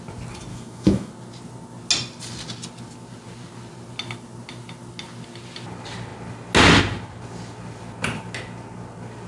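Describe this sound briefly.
Steel side door of a sandblasting cabinet being shut and latched: a series of sharp metal thunks and clicks.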